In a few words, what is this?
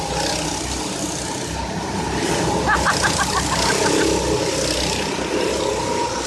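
go-kart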